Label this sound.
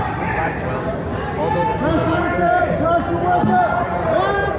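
crowd voices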